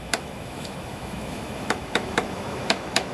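Sharp metallic clicks from a steel feeler gauge set and the loosened ignition coil as the .012 in blade is worked into the gap between the coil and the flywheel magnets: one click, then a quick run of about eight more.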